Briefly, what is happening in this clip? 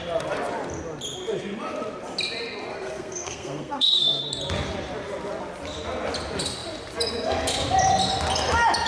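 Basketball game on an indoor court: a ball dribbling on the wooden floor, short high sneaker squeaks, and indistinct shouts from players and the bench, echoing in the hall.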